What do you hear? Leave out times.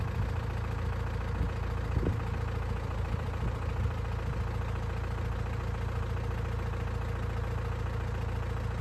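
Case IH 845XL tractor's diesel engine running at raised revs.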